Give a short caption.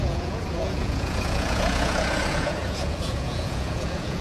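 Road traffic on a bridge: motor vehicles rumbling past.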